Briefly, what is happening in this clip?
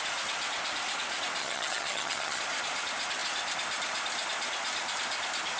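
Steam-powered sawmill running: a loud, steady machinery noise that carries on without a break.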